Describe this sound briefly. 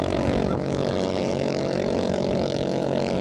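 Engines of several small racing boats running hard at high revs. Their pitches overlap and drift up and down as the boats race past.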